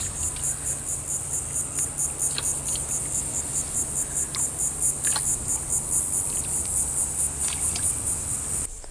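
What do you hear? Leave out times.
Insects calling steadily in the marsh, a high, finely pulsing buzz over a low steady rumble, with a few sharp clicks.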